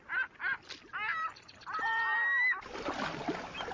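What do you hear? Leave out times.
A gull calling.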